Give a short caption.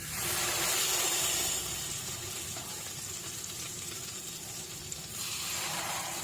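Egg-dipped eggplants frying in hot oil in a nonstick pan: a steady sizzle that swells several times as more eggplants are laid in.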